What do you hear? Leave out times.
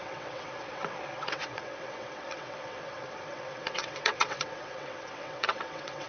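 Scattered small clicks, taps and light scraping of hands and pliers working on an electric drill's power cord, cutting and stripping it and handling its small plastic fittings, over a faint steady hum.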